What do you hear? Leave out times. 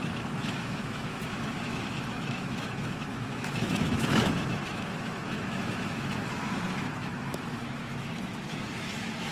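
Routemaster double-decker bus driving along a road, heard from inside: steady engine and road noise.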